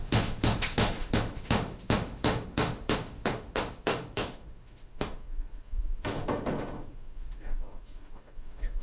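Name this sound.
hammer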